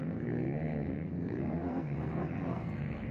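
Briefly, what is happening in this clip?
Several motocross bikes running on the track, their engines revving hard with the pitch repeatedly rising and falling as the riders work the throttle and shift, the sounds of more than one bike overlapping.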